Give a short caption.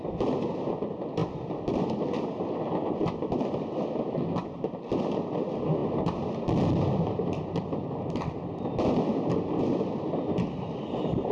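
Many fireworks going off at once: a continuous din of crackling and bangs.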